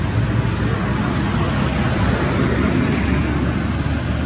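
Steady rushing outdoor background noise with a low rumble.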